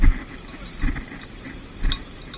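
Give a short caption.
Footsteps through tall dry grass and weeds.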